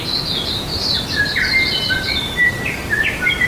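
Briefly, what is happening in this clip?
Songbirds singing in native bush: fast, varied phrases of chirps, trills and short whistled notes in two bouts.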